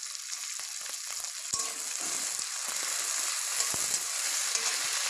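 Chopped tomatoes and onions sizzling in hot oil in a kadai (wok), stirred with a metal spatula that clicks and scrapes against the pan. The sizzle gets louder about two seconds in.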